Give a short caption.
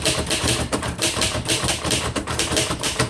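1960s Royal Tab-O-Matic manual typewriter being typed on: fast runs of key and typebar strikes in bursts, with short pauses between them.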